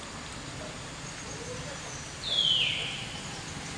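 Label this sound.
animal call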